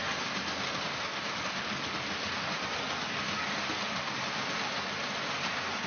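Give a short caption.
Vintage Märklin HO model trains running on metal track: a steady, even running noise of the small electric locomotive motors and the metal wheels rolling over the rails.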